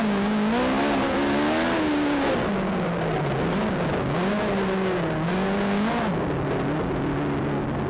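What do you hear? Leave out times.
Speedway race car engine running hard, its note rising and falling over and over as the throttle is eased and reapplied around the track.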